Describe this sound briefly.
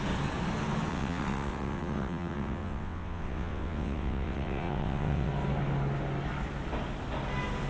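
Street traffic on a rain-wet road.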